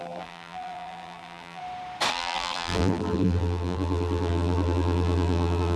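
2002 Corvette Z06's LS6 V8 starting: two short beeps, then the starter cranks briefly about two seconds in, and the engine catches a moment later and settles into a steady idle.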